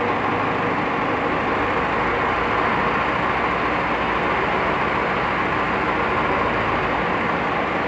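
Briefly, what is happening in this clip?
A vehicle engine running steadily at an even speed, with no change in pitch or level, in a large echoing hangar.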